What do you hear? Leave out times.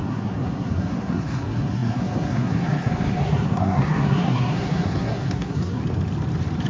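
Steady low drone of boat engines running, with a faint wash of water.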